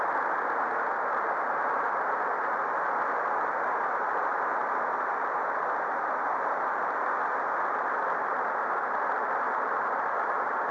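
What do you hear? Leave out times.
The Sichon river in flood, swollen by rain and storms, rushing through churning white water in a steady, unbroken rush.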